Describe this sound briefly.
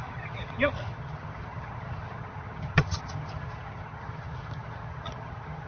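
Football being kicked a few times, each kick a sharp thud, with players shouting short calls, over a steady low background rumble.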